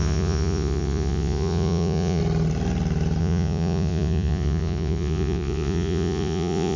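Inline-four sport motorcycle engine running at close range. It idles, then is raised to a faster held speed about one and a half seconds in, drops back, and rises again with a smooth climb about five and a half seconds in, holding there.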